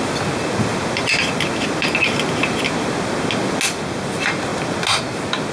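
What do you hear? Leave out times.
Black wall-mount bracket parts being handled and fitted together by hand: a string of short sharp clicks and clacks as the pieces knock and snap against each other.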